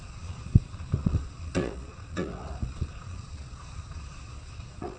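A spatula stirring and scraping onion-and-spice paste frying in a nonstick wok, with several short knocks against the pan in the first few seconds and one more near the end, over a low steady rumble.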